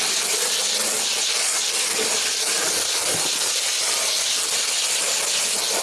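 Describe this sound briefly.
Steady hissing running noise of a model train rolling along its track, picked up by a camera riding on board a wagon.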